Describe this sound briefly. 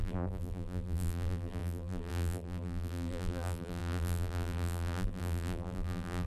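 Steady low rumble of wind and rubbing on the microphone of a camera carried against clothing, with scraping knocks throughout and muffled voices underneath.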